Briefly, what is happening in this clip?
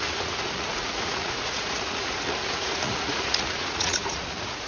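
Heavy rain falling steadily, an even hiss.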